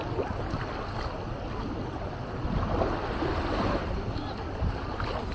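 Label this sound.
waves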